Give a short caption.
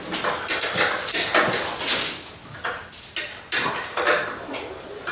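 Hand tools clinking and knocking on a motorcycle's metal parts while the front wheel and brake area are worked on: irregular short clicks and clanks.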